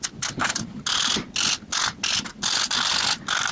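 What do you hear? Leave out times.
Felt tip of a Touch Coco marker rubbing on colouring-book paper.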